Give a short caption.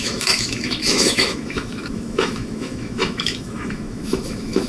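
A person eating spicy braised chicken: close mouth sounds of chewing and biting, with scattered small clicks of chopsticks and a spoon on dishes.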